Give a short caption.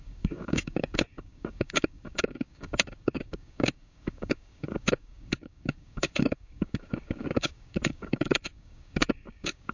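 Homemade GoPro rig knocking and scraping against the borehole wall as it is lowered down the bore.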